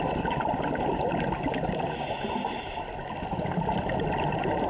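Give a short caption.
Scuba diver's regulator breathing, heard underwater through a camera housing.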